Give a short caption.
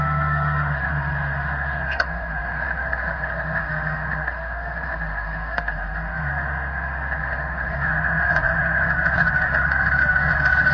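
Motorbike engine running under way, heard through a camera fixed on the bike, with steady wind and road noise; the engine note changes a few times.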